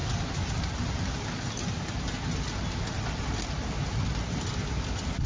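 Steady rain falling, with scattered sharp drip ticks about every second or two over a low rumble, and a brief low bump near the end.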